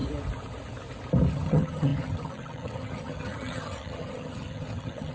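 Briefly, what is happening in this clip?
Steady rushing hiss of a pot of rice cooking on the fire.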